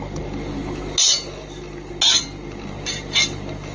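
Kitchen knife blade clinking against a metal spoon as the chopped garlic and ginger is scraped off the spoon: three short, sharp clinks about a second apart.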